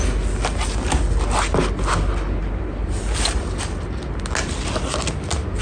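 Clear plastic binder and its pockets handled: rustling and crinkling of plastic with scattered light clicks, one sharp click a little past halfway.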